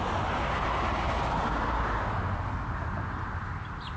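A car passing on the road alongside: tyre and road noise swells to a peak about a second in, then fades away.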